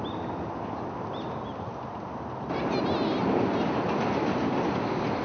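Steady hum of distant road traffic with a few short bird calls over it. About halfway through the traffic noise suddenly becomes louder, and a quick run of bird chirps follows.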